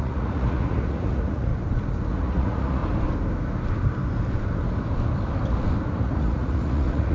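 Steady low rumble of passing road traffic, with wind buffeting the microphone.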